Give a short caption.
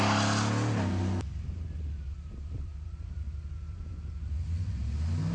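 GMC Sierra pickup engine through a 3-inch single catback exhaust, pulled at wide open throttle.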